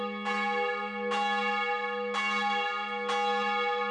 Baumgartner Höhe, Wien-Penzing, Österreich - Church bells of Steinhof
Bells of the church by Otto Wagner, Angelus at 7pm; recorded with XY-90° Zoom H6
28 September 2018, ~19:00